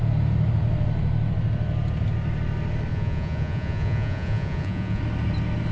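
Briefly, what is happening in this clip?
John Deere tractor's engine droning steadily, heard from inside the closed cab while it pulls a grain cart.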